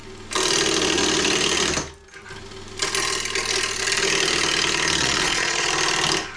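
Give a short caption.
Wood lathe spinning a rough firewood log while a roughing gouge cuts it down: a loud, steady rough cutting noise over the lathe's motor hum, broken by several brief breaks.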